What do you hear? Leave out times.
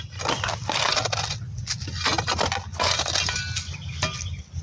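Small Tramontina hand shovel chopping and scraping into dry, grassy soil to dig out a metal-detector target.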